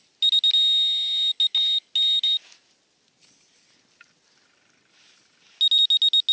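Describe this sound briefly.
Metal detector beeping at a buried metal target: groups of quick high-pitched pulses.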